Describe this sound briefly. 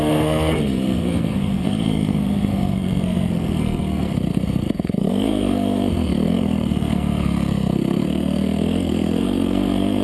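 Off-road dirt bike engine at race pace, its note climbing under throttle and dropping back again and again as the rider shifts and slows for turns.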